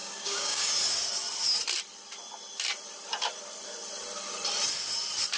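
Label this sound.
circular saw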